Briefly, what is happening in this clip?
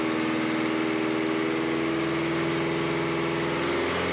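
Toyota 1C 1.8-litre four-cylinder diesel engine running out of the vehicle. It idles with a steady high whine, is revved up in steps and held there.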